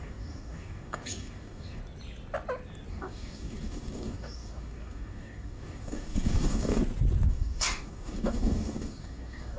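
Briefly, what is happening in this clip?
A flock of rose-ringed parakeets feeding, giving scattered short chirps and squawks with the flutter of wings.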